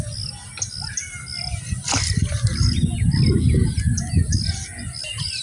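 Birds chirping, short high notes repeating about twice a second over a steady high-pitched hiss. A louder low rumble runs from about two seconds in to four and a half.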